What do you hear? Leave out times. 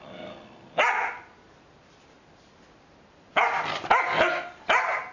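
Black-and-tan puppy play-barking from a play bow.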